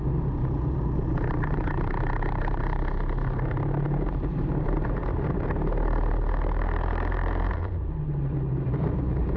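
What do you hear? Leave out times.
Tillotson 225 single-cylinder four-stroke kart engine at racing speed. It is heard from on board.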